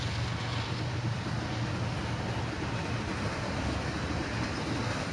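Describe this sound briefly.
Freight train passing close at speed.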